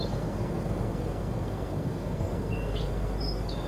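A bird calling in short high whistled notes, some stepping or sliding down in pitch, over a steady low rushing outdoor noise.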